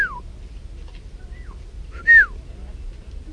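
Two short whistled calls about two seconds apart, each a quick rise and then a fall in pitch, with a fainter similar call between them.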